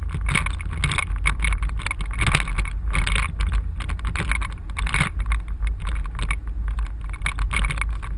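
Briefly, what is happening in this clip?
A car driving, heard from inside the cabin: a steady low rumble of engine and tyre noise with an even road hiss and frequent small irregular crackles.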